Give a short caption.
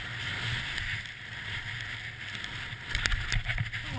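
Skis hissing through deep powder snow in swelling surges, with a few sharp knocks.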